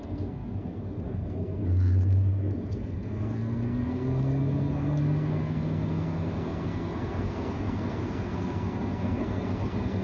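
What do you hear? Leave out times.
Car engine and tyre rumble heard from inside the cabin of a moving car.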